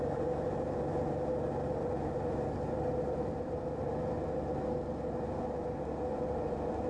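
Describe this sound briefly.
Continental IO-360 six-cylinder aircraft engine and propeller running steadily while the plane taxis.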